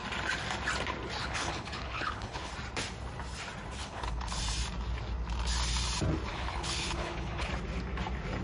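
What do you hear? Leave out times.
Kitchen cleaning and handling sounds: scattered knocks and clinks of items being set down and moved.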